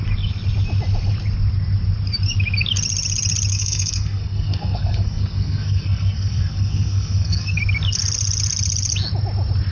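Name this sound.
bird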